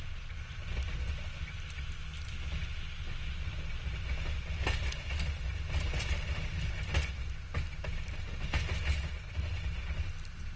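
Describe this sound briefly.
2006 Ford F250's 6.0 Powerstroke V8 turbodiesel running steadily as a low rumble, heard from the cab while plowing snow, with scattered sharp knocks and clatter.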